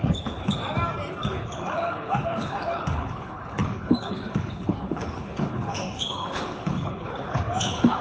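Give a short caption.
A basketball being dribbled on a hardwood gym floor during play, repeated bounces echoing in the gym, under a steady background of crowd and player voices.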